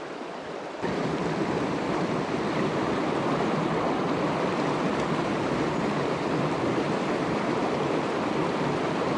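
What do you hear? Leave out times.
Mountain stream rushing over rocks and small rapids, a steady even rush of water.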